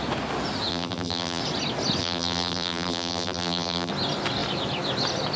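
Small birds chirping busily in quick, repeated calls over a steady low hum.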